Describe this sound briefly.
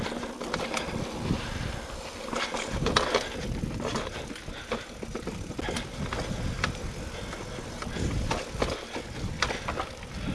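Mountain bike ridden over dirt singletrack: tyres rolling on the trail, with the chain and frame rattling and clicking over bumps throughout.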